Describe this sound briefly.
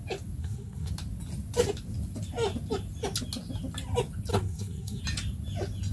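Short animal calls, each sliding down in pitch, repeated at irregular intervals, with sharp clinks of chopsticks and spoons against metal bowls.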